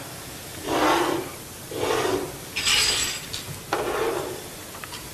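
Rubbing and scraping handling noise close to the microphone, four strokes about a second apart, the third higher and hissier than the rest.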